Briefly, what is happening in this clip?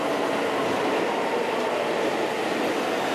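Seibu 30000 series electric commuter train pulling into the platform and slowing, its traction motors whining in several gliding, falling tones over the rumble of its wheels on the rails.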